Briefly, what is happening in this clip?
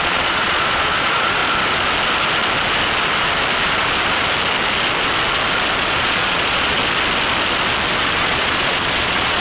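Loud, steady rush of wind and road noise on a camera mounted outside a Porsche 911 at track speed, largely burying the flat-six engine.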